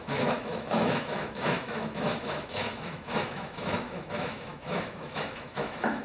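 Serrated Rada bread knife sawing back and forth through a crisp-crusted sourdough sandwich loaf, a rasping stroke about three times a second. The strokes fade out near the end.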